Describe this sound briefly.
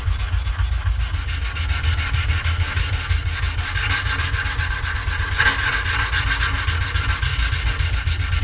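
Hand-sanding an 80CrV2 carbon steel knife blade clamped in a vise: abrasive paper on a block rubbed back and forth along the steel in quick strokes. This is the finishing stage, working the blade toward a mirror finish.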